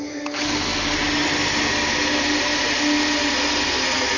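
Cordless drill running steadily under load, its bit drilling into the mounting of a power-window motor on a window regulator; it starts about half a second in.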